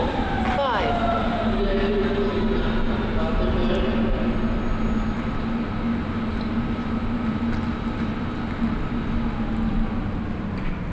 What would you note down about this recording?
soundmap d: social ambiences/ listen to the people - in & outdoor nearfield recordings